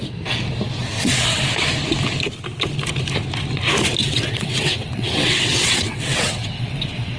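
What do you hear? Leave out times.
Comic books and corrugated cardboard being handled as comics are pulled from a shipping box and stacked: irregular scraping and rustling of paper and cardboard with scattered light knocks, over a steady low hum.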